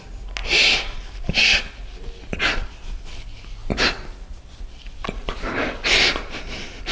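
A man crying, with short breathy sniffles and sobbing breaths about once a second.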